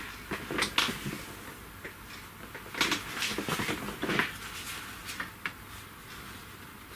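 Scattered light clicks, taps and rustles of a small tin of paint being picked up and handled, busiest in the middle stretch.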